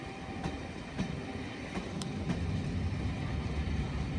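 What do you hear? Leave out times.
Passenger coaches rolling past: a steady rumble and clatter of steel wheels on the rails that swells and eases as the bogies go by. A faint squeal comes and goes now and then.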